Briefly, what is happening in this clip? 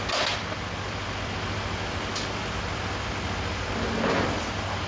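Metal knocks and clunks as sections of a large bronze sculpture are handled and fitted together.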